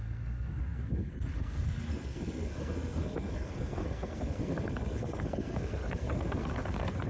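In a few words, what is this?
wind noise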